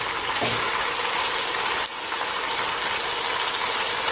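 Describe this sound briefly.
Sliced onions sizzling steadily in hot oil in a stainless steel pot, with a couple of faint knocks.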